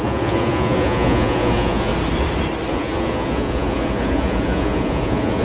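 Passenger elevator car travelling upward, heard from inside the cab: a steady low rumble and hum of the ride.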